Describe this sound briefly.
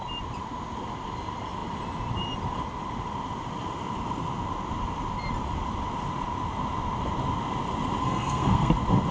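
Rushing river whitewater around an inflatable raft, with wind on the microphone, slowly growing louder as the raft runs into the rapids.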